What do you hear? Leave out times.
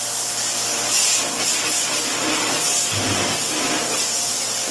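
Pressure washer running steadily, its water jet spraying onto a window-type air conditioner's coil fins to clean them.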